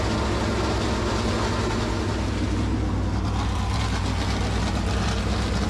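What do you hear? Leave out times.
Freshly swapped 445-cubic-inch Chevrolet SB2 V8 in a dirt Super Late Model, running steadily at idle on its first run since the dyno.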